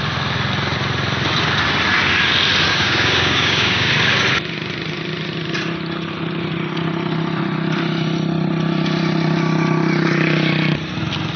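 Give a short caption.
Mini tractor's small petrol engine running steadily as it drives, with a few abrupt shifts in level and tone.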